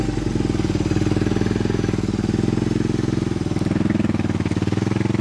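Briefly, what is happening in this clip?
ATV engine running steadily with a fast pulsing note as it tows a small trailer loaded with hay.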